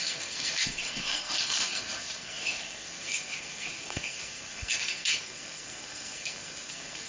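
Plastic Lego pieces clicking and rattling as they are handled, in scattered light clicks with one sharper knock about two-thirds of the way through.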